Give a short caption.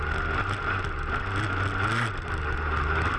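Dirt bike engine revving up and dropping back again and again as the bike is ridden hard over a rough stubble-field track, heard close up from a camera on the rear fender.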